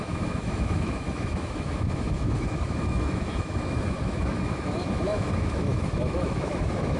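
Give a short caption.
Distant fireworks display heard as a continuous low, uneven rumble of bursts.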